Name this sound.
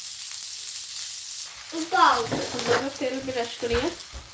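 frying food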